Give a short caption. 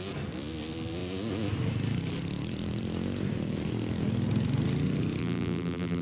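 Several vintage motocross bikes racing, their engines revving up and down as they accelerate out of corners and pass one another, with two or more engines often heard at once.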